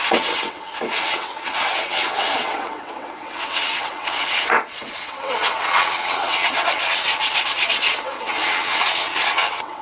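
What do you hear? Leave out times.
Paper towel rubbing over a wet, freshly finished oak spoon, wiping the finish into the wood.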